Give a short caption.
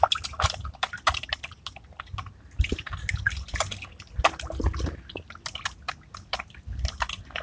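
A crowd of fish feeding at the water's surface, smacking and slurping as they gulp floating food: a dense, irregular patter of small wet clicks and pops.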